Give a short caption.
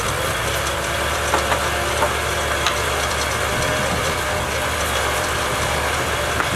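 Wood-Mizer portable band sawmill running, its engine going throughout.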